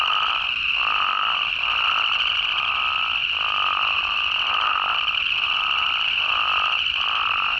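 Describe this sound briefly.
Spadefoot toads calling in a breeding chorus.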